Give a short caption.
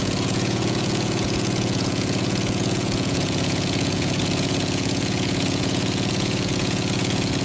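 396 big-block Chevy V8 idling steadily with its valve cover off and the rocker arms working in the open. The engine has a weak number 7 cylinder from a worn number 7 intake lifter and cam lobe; that rocker is not squirting oil consistently.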